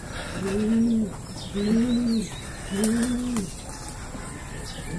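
Domestic pigeon cooing: a run of arched coos, each rising then falling in pitch, about one a second, with faint small-bird chirps above.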